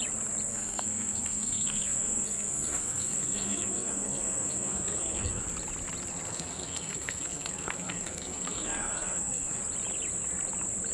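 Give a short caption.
Steady high-pitched drone of insects.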